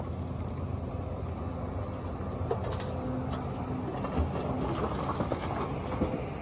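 Sumitomo crawler excavator's diesel engine running steadily under load as it digs and swings, with a few faint knocks.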